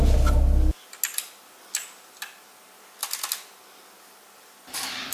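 A loud, low, droning sound cuts off suddenly about half a second in. A handful of scattered computer keyboard key presses follow: single clicks, then a quick run of three. A faint hum with sliding tones comes in near the end.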